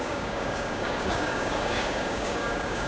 Vienna airport - terminal A
ideling at vienna airport, terminal A, waiting for departure, check-in hall ambience.